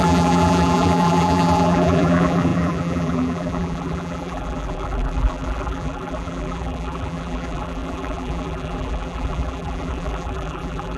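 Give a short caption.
Recycling truck's engine held at raised revs to drive its grapple crane's hydraulics, a steady whine.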